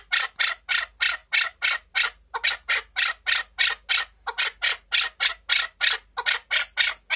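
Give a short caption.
Caged chukar partridge calling.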